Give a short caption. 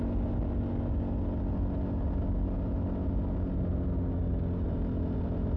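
KTM 1290 Super Adventure S's V-twin engine running steadily while the motorcycle is ridden, heard from the bike-mounted camera.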